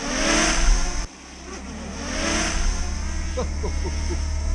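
DJI Mini 2 quadcopter drone flying close by, its propeller whine rising and falling in two swells, with an abrupt cut between them.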